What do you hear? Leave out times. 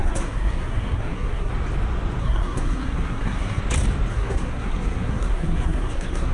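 Steady low outdoor rumble, as of distant vehicles.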